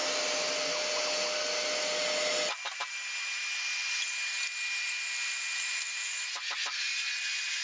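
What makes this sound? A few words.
CNC spindle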